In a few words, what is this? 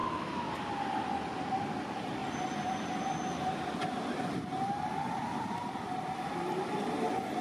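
siren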